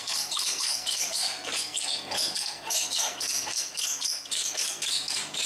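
Cord-strung wooden roller massager rolled back and forth around a bare heel, its wooden rollers clattering in quick repeated strokes, about three a second.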